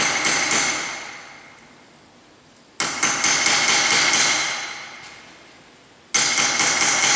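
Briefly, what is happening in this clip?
Small hammer tapping quickly on the cut end of a rivet, peening it over onto a washer to join two cardboard discs, with the work resting on a metal bar as an anvil.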